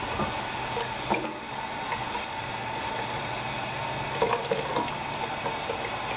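Water from a kitchen tap running steadily into a stainless-steel sink, with a few light clicks.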